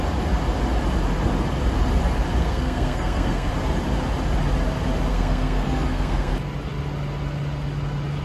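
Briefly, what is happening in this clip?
Class 390 Pendolino electric train pulling into a platform and slowing to a stop.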